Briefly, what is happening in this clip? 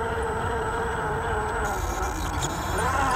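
Small electric motor and gears of an RC scale crawler whining as it creeps over a wooden plank bridge.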